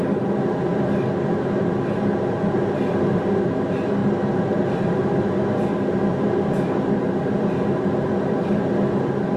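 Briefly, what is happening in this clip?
Recording of two industrial fans played back as white noise: a loud, steady drone of running fans with a hum of several steady tones.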